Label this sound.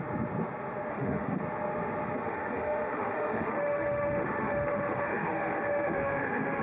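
electric locomotive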